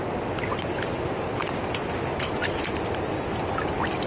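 A muskrat being pulled out of a wire-mesh colony trap lying in water: faint wet handling sounds and a few light clicks from the wire, over a low, steady trickle of water.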